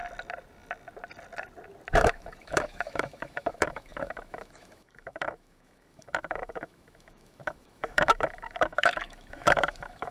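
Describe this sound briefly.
Irregular clicking and rattling underwater from a loose camera mount bracket, a small fault in the mount.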